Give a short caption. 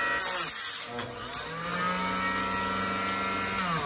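Harbor Freight mini chop saw's motor whining steadily.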